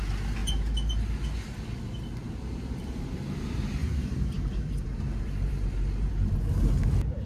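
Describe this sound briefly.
Inside a car driving on a winding hill road: steady low rumble of engine and tyres.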